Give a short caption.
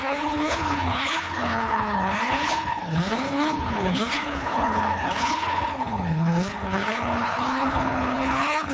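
Smart Fortwo stunt car spinning donuts.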